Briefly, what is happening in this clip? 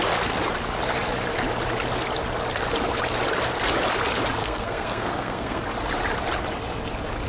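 A boat engine drones steadily over the rush of river water.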